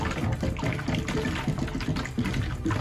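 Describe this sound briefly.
Water glugging and gurgling as it drains from an upturned plastic Smart Water bottle through a bottle-to-bottle coupler into the bottle below, in quick irregular glugs as air bubbles up into the top bottle.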